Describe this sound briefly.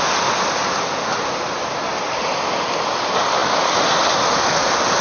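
Ocean surf: waves breaking and washing in a steady rush of water noise, swelling a little now and then.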